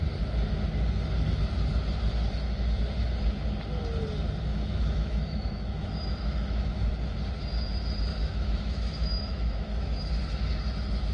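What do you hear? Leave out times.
Pair of diesel road-switcher locomotives running as they roll slowly away along the track.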